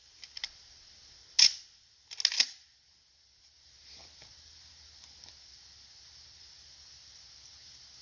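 Sharp mechanical clicks and clacks: two light clicks, then a single loud clack a little under one and a half seconds in and a quick rattle of clacks about a second later.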